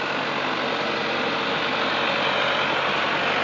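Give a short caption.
Wirtgen 500 cold milling machine's diesel engine running steadily as the machine is driven.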